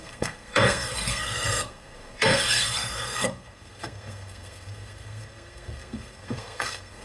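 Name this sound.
whetstone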